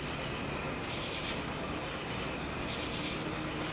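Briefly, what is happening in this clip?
Night insects, crickets, chirping steadily: one continuous high-pitched trill.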